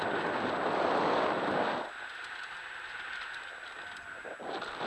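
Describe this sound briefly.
Wind on the camera microphone and mountain bike tyres on a dirt trail during a downhill ride, rising and falling in three stretches.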